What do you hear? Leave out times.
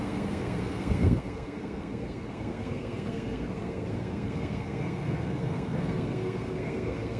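Steady hum inside a stationary Tokyo Metro 5000 series electric train car: its air conditioning and onboard equipment running, with several steady tones in the hum.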